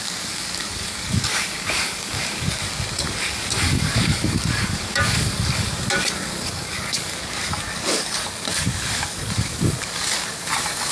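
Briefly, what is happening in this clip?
Chicken and onions sizzling in a hot metal wok while a slotted metal spatula stirs and scrapes them, with many sharp clicks of the spatula against the pan.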